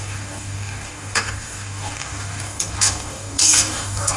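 Metal spatula stirring macaroni in tomato ketchup in a black karahi pan, with sizzling underneath and a few sharp clinks of metal on the pan, the loudest near the end. A steady low hum runs under it.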